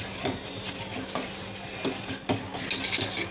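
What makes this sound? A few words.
ladle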